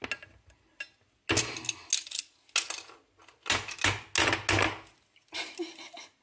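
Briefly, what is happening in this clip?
Electric mini chopper grinding cashew nuts to a fine powder in three steady pulses.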